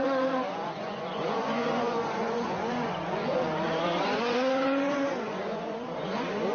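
Several radio-controlled short course trucks racing, their motors overlapping and rising and falling in pitch as the drivers throttle on and off through the corners.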